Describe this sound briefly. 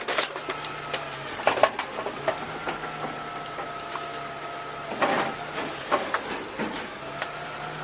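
A DaDee Scorpion full-eject automated side loader garbage truck packing.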